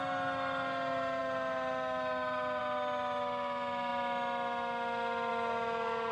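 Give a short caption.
Sirens of several passing fire trucks wailing and overlapping.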